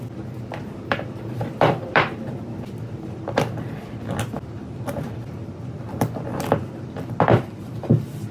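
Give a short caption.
Wooden blocks clicking and knocking as they are handled on a workbench.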